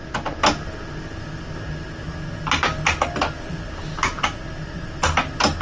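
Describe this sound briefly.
Typing on a computer keyboard in uneven bursts of keystrokes.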